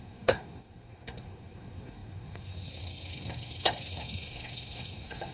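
Sharp metal clicks and taps from hand tools working inside a new metal meter base; the two loudest come about half a second in and about four seconds in. A steady high hiss rises about three seconds in and fades near the end.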